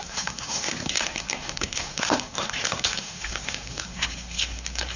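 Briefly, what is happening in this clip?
A folded card holder and clear plastic banknote sleeves rustling and crinkling as they are handled, with scattered small clicks.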